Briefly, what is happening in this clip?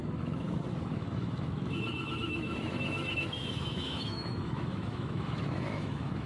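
Busy street traffic heard from a moving vehicle: motorcycle and rickshaw engines running all around.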